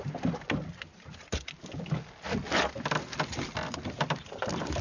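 Irregular knocks and rustles of handling on a small boat's deck, over a low steady background noise.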